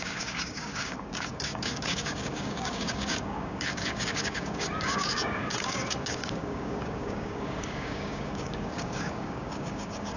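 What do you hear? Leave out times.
Dry brush scrubbing: the stiff, nearly dry bristles rub and scratch in quick back-and-forth strokes over a plastic miniature's raised scales and over a paper towel.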